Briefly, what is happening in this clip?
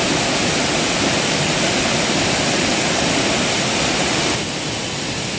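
Steady hiss of a pot of leafy greens in creamy gravy cooking on a stove.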